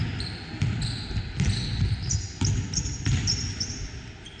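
Basketball bouncing on a hardwood gym floor, several bounces under a second apart, with short high-pitched sneaker squeaks in the middle.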